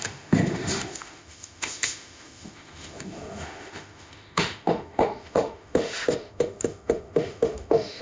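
Hammer blows on a bar driving a stuck piston out of its bore in a Rootes 1600 engine block. A few scattered knocks, then from about halfway a steady run of blows about three a second, each with a short metallic ring.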